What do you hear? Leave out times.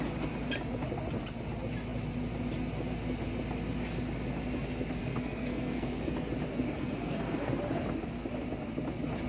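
Heavy diesel engines running steadily under load: a Cat 320 excavator and a Hino Dutro dump truck, the excavator's bucket pushing the loaded truck up a hill it cannot climb on its own.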